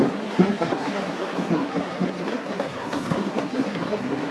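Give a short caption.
Water rushing and splashing along the hull of a small plywood sailing dinghy, a Goat Island Skiff, under way in a gusty breeze, with wind buffeting the microphone.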